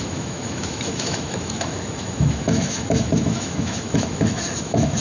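Marker pen writing on a small whiteboard: faint at first, then a quick run of short strokes and taps from about halfway through.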